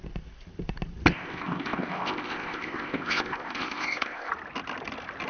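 A canoe being paddled on a river: water splashing and rushing past the hull with scattered knocks. It comes in suddenly a little over a second in, after a quieter low rumble.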